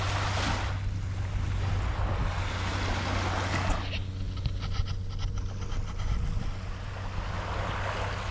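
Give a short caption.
Small waves breaking and washing up a sandy beach, the wash swelling and fading at irregular intervals over a steady low rumble.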